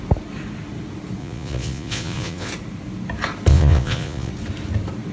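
Small handling noises from a plastic bottle of liquid tube-feeding formula being picked up and gripped at the cap before pouring: a light click about half a second in, then two dull knocks a little past the middle, the loudest sounds here.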